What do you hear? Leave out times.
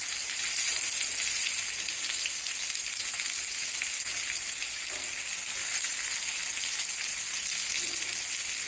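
Small cornflour-coated fish frying in hot oil in a pan: a steady sizzle with many fine crackles as more fish are laid into the oil.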